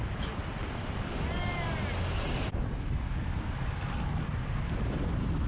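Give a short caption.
Wind buffeting the microphone of a handlebar camera on a moving bicycle, a steady loud low rumble.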